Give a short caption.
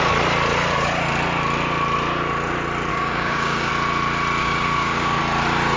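Subaru-engined gas pressure washer running.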